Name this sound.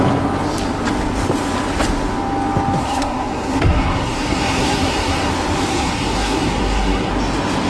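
car door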